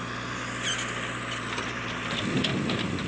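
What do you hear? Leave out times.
JCB 3DX backhoe loader's four-cylinder diesel engine running steadily while the backhoe digs.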